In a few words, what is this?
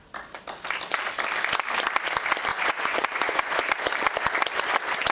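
applause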